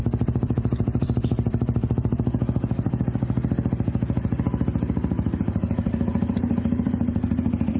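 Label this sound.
ATV engine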